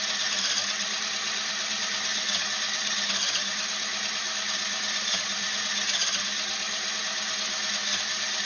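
Small electric motor driving a LEGO Technic mechanism of meshing plastic gears and linkage beams: a steady whir with plastic gear chatter, cutting off suddenly near the end.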